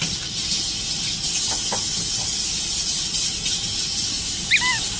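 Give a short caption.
Water running steadily from a kitchen tap.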